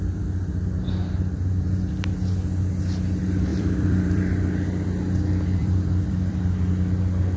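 A steady low motor hum, with one sharp click a little over one and a half seconds in.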